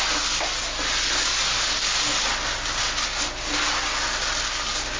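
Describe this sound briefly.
Gloved hands scrubbing shampoo lather through thick, wet coily hair close to the microphone: a steady, dense squishing and crackling of foam.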